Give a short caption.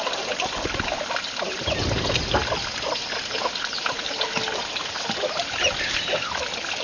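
Steady trickle of running water, with a few faint short sounds over it.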